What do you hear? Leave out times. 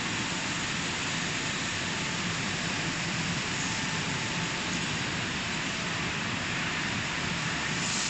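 Tunnel car wash machinery running: a steady, loud rushing noise of water spray and motors.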